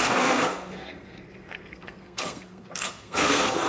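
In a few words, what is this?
slurping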